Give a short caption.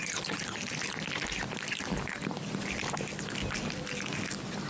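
Two kittens chewing chicken: a fast, continuous run of wet clicks and smacks.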